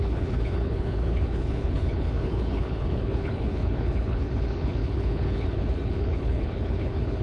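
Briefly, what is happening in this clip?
Steady low rumble of engine and tyre noise inside a semi truck's cab at highway speed.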